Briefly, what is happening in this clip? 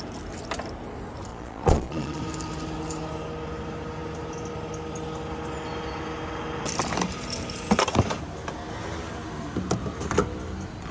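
A Fiat Ducato van's diesel engine running steadily, with sharp clicks and rattles of handling in the cab.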